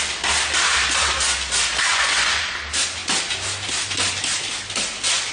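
Hand trigger spray bottle squirting slip solution onto the adhesive side of paint protection film, in quick repeated hissing spurts, about two a second.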